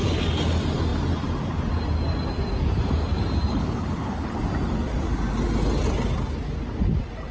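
London red double-decker buses running close by in the street: a steady low engine rumble with traffic noise. A short low thump comes near the end, after which the rumble falls away.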